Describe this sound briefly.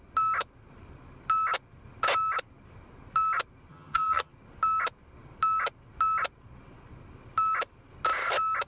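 Short data bursts received by an FM radio on 146.000 MHz, coming through its speaker as brief beeps of a single tone.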